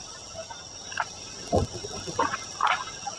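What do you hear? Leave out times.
Distant carnival street procession heard through wind: scattered sharp cracks and knocks at an irregular pace.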